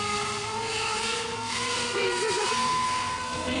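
Electric motors and propellers of an RC F-35 STOVL foam model jet whining steadily at part throttle during a hand launch into a hover. The pitch rises a little partway through as the throttle is eased up.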